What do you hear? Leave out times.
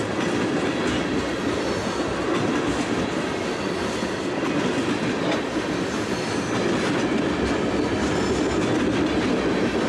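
Train rolling past at steady speed, its wheels clicking over rail joints in an uneven clickety-clack over a continuous rumble of steel wheels on rail.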